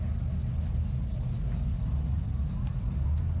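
Engine of a 1930s Ford pickup hot rod running at low speed as it rolls slowly past, a deep steady exhaust rumble.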